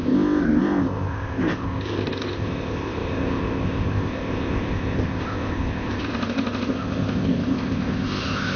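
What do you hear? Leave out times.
Yamaha YZ250 two-stroke dirt bike engine heard from the rider's seat, revving up and down in bursts of throttle on a trail ride, with steadier stretches between.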